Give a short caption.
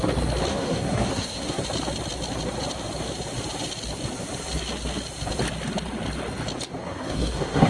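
Steady rushing wind noise over a bike-mounted action camera's microphone, with road and tyre noise from a pack of racing bicycles at speed.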